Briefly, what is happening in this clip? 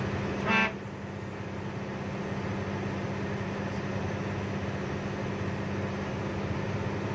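Steady drone of a bus engine heard inside the cabin while the bus drives along.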